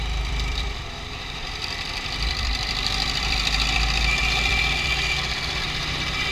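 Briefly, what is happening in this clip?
Motorcycle engine and wind noise while riding in traffic, the engine pitch rising repeatedly as it accelerates.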